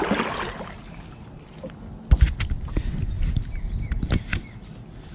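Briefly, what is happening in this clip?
Kayak paddle strokes: the blades dip and pull through lake water.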